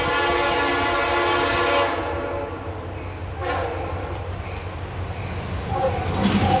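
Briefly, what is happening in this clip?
Diesel locomotive air horn sounding a long blast.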